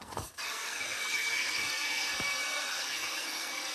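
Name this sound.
leaf blower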